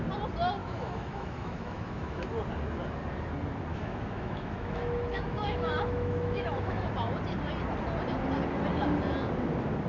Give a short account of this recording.
in front of the Bus stop, One girl is using the phone with a friend complained the weather is very hot, Sony ECM-MS907, Sony Hi-MD MZ-RH1